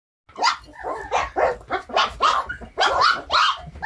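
Husky puppies barking in short, high yaps, about ten in quick succession, starting about half a second in.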